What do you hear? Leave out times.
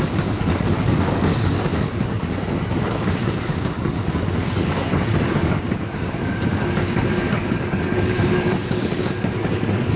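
Kintetsu 80000 series Hinotori eight-car electric limited express passing on the Nakagawa short line.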